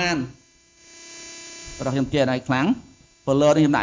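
A man talking in short phrases, and in the pause about a second in a steady electrical hum with a faint hiss underneath.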